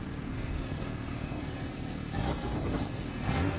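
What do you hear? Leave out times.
Supercharged inline-four engine of a Kawasaki Ninja H2 running at low speed, with repeated throttle blips, each rev rising and falling back.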